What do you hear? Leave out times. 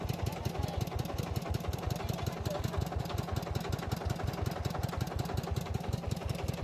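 Engine of a truck-mounted mobile rice mill running steadily with a fast, even chugging beat, driving the milling machine.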